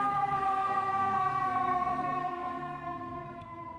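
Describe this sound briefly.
Fire engine's siren wailing, its pitch sliding slowly downward.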